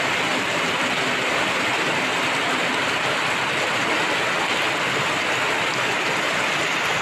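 Heavy tropical downpour: a steady, dense hiss of rain that holds at an even level throughout.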